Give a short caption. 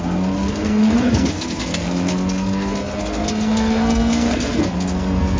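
BMW E30 318is rally car's four-cylinder engine heard from inside the cockpit under hard acceleration.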